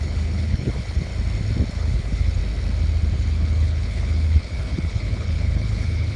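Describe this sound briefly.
Motor boat's engine running steadily under way, a constant low drone.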